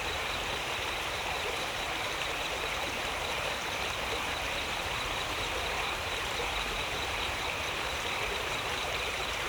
Soundscapes > Nature
Cricket Creek Ambience
Ambient sound of a creek at night in Ojai, CA. Crickets in foreground, frogs in background. Recorded with a shotgun mic + stereo field recorder to create a wide image.
frogs, crickets, nature, ambient